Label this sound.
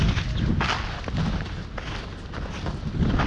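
footsteps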